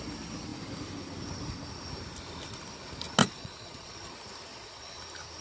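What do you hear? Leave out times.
River water trickling and flowing, with a steady high-pitched hum in the background.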